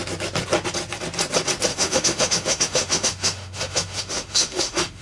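Scalpel blade sawing back and forth through a model aircraft wing's veneer to cut a slot, a fast run of scraping strokes, several a second, that stops just before the end.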